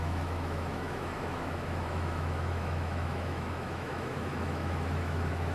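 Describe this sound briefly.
Steady drone of running machinery: a strong low hum under a broad rushing noise.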